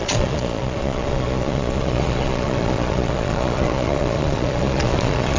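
Steady low engine rumble of an ice-cream van running at a standstill, with a faint steady hum and a couple of light clicks, one just after the start and one near the end.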